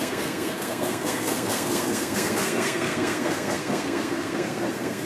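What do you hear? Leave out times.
Open-top freight hopper cars rolling past: a steady rumble of steel wheels on rail, with rapid clickety-clack as the wheels cross the rail joints.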